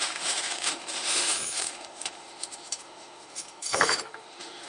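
Small steel chain and pot-hanger hooks clinking and jingling as they are handled out of their packaging, with a rustle of packaging over the first couple of seconds and a sharper clink about four seconds in.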